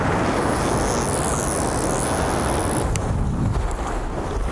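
Steady wind rumbling on the microphone over the wash of surf, a loud even noise heaviest in the low end.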